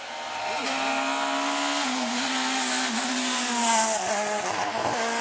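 Rally car engine running hard at high, steady revs, its pitch falling about four seconds in.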